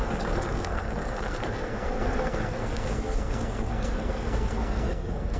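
Steady low rumble of wind and road noise while riding a Super73 RX e-bike, with a few faint clicks. The higher hiss drops away suddenly near the end.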